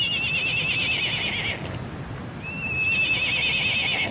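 A horse whinnying twice, each a wavering, slightly falling neigh about a second and a half long, over the steady rush of floodwater.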